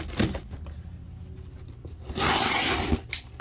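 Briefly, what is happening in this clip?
Cardboard shipping boxes being handled and shifted.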